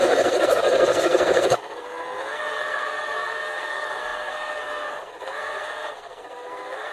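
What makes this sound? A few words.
model locomotive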